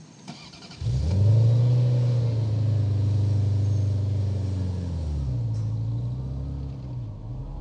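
Ferrari 348 Challenge's 3.4-litre V8 starting up about a second in with a brief rise and fall in revs, then running steadily, the revs dipping and coming back up near the end.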